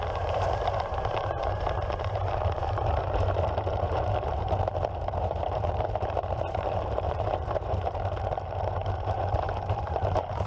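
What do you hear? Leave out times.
Evolve Carbon GT electric skateboard's dual belt-drive motors whining as it rides over grass, the pitch wavering up and down with speed, over a steady low rumble.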